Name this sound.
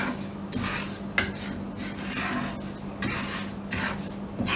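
spatula stirring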